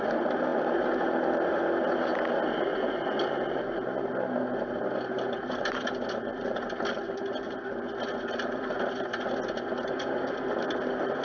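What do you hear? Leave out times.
Renault 5 GT Turbo rally car's turbocharged four-cylinder engine heard from inside the cabin, running hard at stage speed. Its level swells and dips with throttle and gear changes, over scattered sharp clicks and knocks from the car on the road.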